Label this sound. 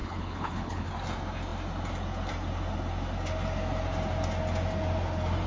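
tractor engine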